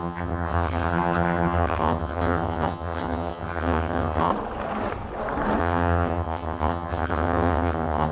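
A Lankeleisi X3000 1000 W e-bike being ridden over a packed-dirt and gravel track. Its tyres make a steady rolling rush, broken by sharp clicks and rattles from the bike over the bumps, the loudest a little under four and a half seconds in.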